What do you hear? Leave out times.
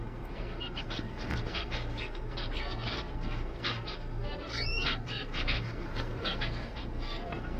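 Small caged finches, zebra finches and canaries, calling over one another: a dense stream of short chirps.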